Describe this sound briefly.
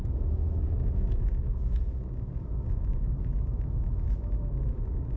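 Car engine and road noise heard from inside the cabin: a steady low idle rumble while stopped.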